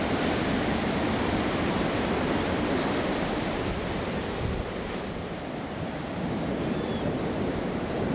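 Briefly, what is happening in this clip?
Ocean surf washing onto a beach, a steady rush that swells and eases.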